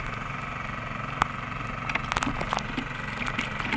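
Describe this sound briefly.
A steady low engine drone.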